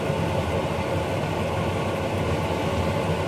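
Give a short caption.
Spoonfuls of chicken fritter batter frying in hot oil in a wok: a steady sizzle with small scattered crackles, over a steady hum.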